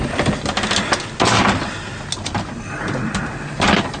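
Handling noise from a coiled electrical cable being worked by hand: scattered small clicks and rattles, with a louder brief rustling scrape about one and a half seconds in and a shorter one near the end.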